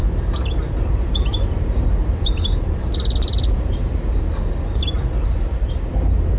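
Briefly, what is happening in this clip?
European goldfinch singing in bouts of quick twittering, trilling notes with short pauses between phrases, over a steady low rumble.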